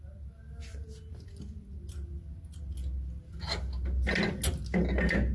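Clothes hangers clicking and clacking on a shop's wall display rail as garments are hung up. Faint scattered ticks at first, then a quick run of louder clacks over the last two seconds.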